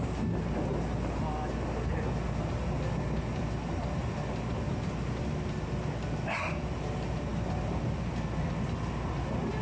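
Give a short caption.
Tobu Tojo Line commuter train running at speed, heard from inside the carriage: a steady low rumble.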